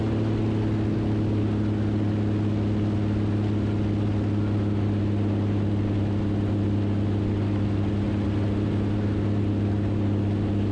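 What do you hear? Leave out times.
Helio Courier H-295's geared six-cylinder engine and propeller droning steadily in flight, with heavy wind rush over the outside-mounted microphone.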